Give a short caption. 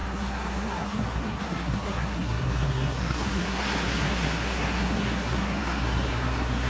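Busy road traffic.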